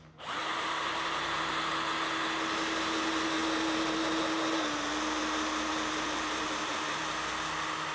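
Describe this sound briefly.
Cordless drill boring a pilot hole for a stainless screw eye into the top edge of a painted centerboard. Three short trigger blips come first.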